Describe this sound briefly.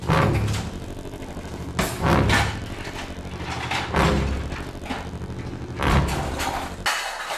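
Kitchen cupboard doors and drawers being opened and shut one after another while hands rummage through their contents.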